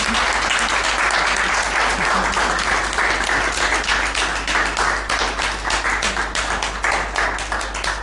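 Applause: many hands clapping at once, starting suddenly and tapering off near the end.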